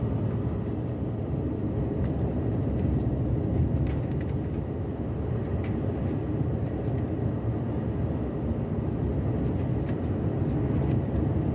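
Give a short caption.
Truck cruising along an open road: a steady low rumble of engine and tyre noise heard from inside the cab.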